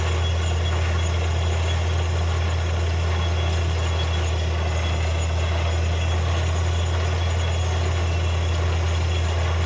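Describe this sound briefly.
Truck-mounted borewell drilling rig running steadily as it drills: a constant deep engine drone with a dense, even noise over it.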